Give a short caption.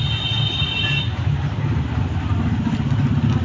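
A steady low mechanical hum with a rough, engine-like pulse.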